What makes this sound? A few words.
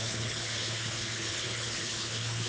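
tractor engine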